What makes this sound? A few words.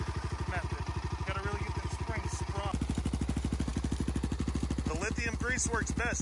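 ATV engine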